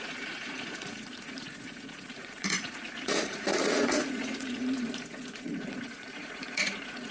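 Kidney bean curry bubbling faintly at a boil in an open pan, with a few short knocks and scrapes near the middle from the glass lid and a wooden spoon stirring.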